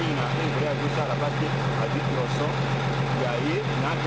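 Diesel engine of a wheel loader running steadily, a low even hum, with people's voices in the background.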